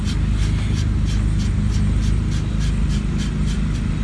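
Light metal-on-metal rubbing as the pusher bolt of an exhaust manifold clamp is turned in by hand until it touches the manifold. Under it is a steady low hum with a faint, even ticking about four times a second.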